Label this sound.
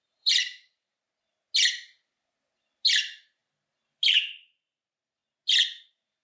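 budgerigar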